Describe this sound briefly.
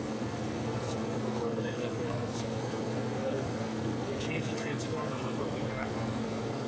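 Refrigeration condensing-unit fans running with a loud, steady mechanical drone and a low electrical hum, with faint voices in the background.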